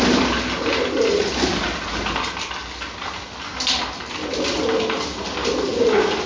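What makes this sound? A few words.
pigeon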